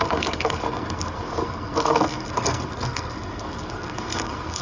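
Soft, scattered clicks and light rustling of a beaded necklace being handled in the fingers, with a short cluster of clicks about two seconds in.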